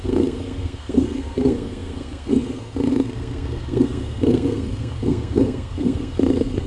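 Mother cat purring while her kittens nurse: a steady low purr that pulses in an even rhythm of about two beats a second.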